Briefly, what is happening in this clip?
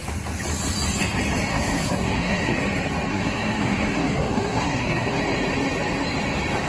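Freight train cars (covered hoppers and tank cars) rolling past close by: a steady rumble of steel wheels on the rails, with a clickety-clack from the wheels crossing the rail joints.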